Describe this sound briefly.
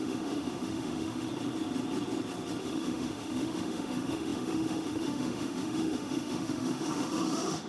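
Tormek T-4 wet grinder running, with a knife held in a KJ-45 jig being ground against its turning wheel: a steady rasping grind over the machine's hum as the edge is worked down until a burr forms.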